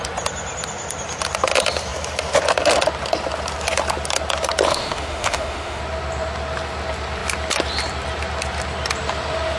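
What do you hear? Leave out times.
Irregular sharp clicks and knocks of a camcorder being handled close to the microphone, over a faint steady hum. A few short, falling bird calls come through faintly.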